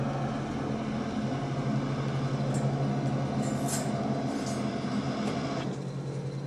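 Knitwear steam-finishing table running: a steady low machine hum with an even hiss, a few light clicks as the worker handles the table. The hiss stops suddenly near the end.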